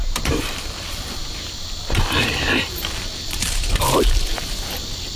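A steel hoe chopping into dry soil several times, with a scatter of earth and clods after the strikes. A steady high-pitched insect chorus runs underneath.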